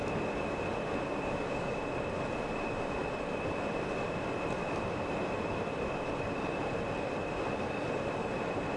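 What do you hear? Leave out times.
NYC subway train running through a tunnel.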